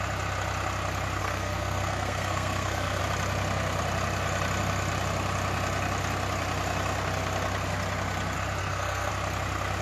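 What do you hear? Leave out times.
Tractor engine idling, a steady unchanging sound with an evenly repeating low pulse. It is most likely a dubbed engine recording rather than anything from the unpowered toys.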